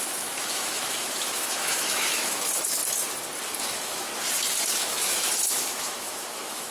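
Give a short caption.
Burning magnesium shavings in a galvanized steel tub, a steady hiss with irregular surges of crackling and sputtering.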